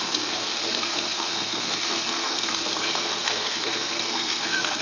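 Water running steadily into a bathtub, a constant splashing rush. Near the end come a couple of brief, faint falling whimpers from the puppies.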